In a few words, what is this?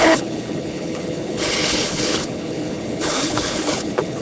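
cordless drill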